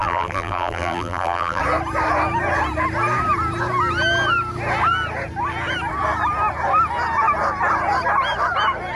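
Many harnessed sled dogs barking and yelping at once, a dense, continuous chorus of overlapping yips as the teams lunge on their ganglines, eager to run. A steady low hum runs underneath from about half a second in until near the end.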